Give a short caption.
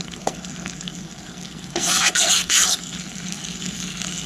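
Butter melting and sizzling in a frying pan on a camping stove.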